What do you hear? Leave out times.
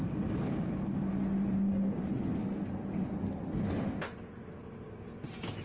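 Optare Solo single-decker bus's diesel engine and drivetrain, heard from inside the passenger saloon.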